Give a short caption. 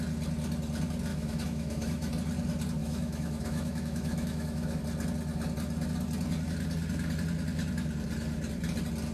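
Motor running loudly with a steady low engine drone.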